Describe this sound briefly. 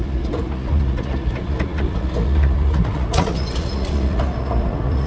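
Electric forklift driving and manoeuvring: a steady low rumble.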